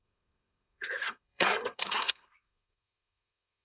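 A paintbrush being cleaned: three quick swishing strokes, a little over a second in.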